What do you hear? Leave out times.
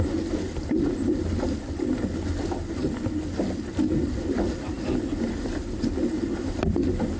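Water sloshing and rushing along the hull of a six-person outrigger canoe under paddle, with wind on the microphone. A few sharp knocks cut through.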